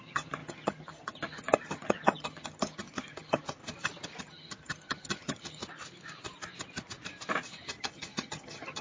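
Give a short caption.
A round grinding stone pounding and crushing garlic cloves in a stainless steel bowl.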